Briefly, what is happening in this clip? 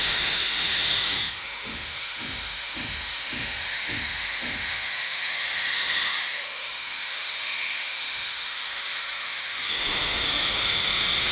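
Handheld angle grinder cutting grooves into cast concrete, loud and steady grinding.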